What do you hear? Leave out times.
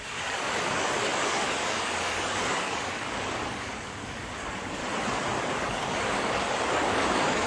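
Ocean surf.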